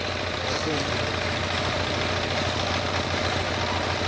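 Steady low electrical hum with an even background hiss from the loudspeaker system, with no voice.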